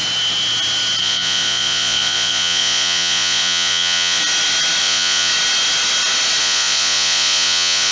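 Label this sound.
jet engine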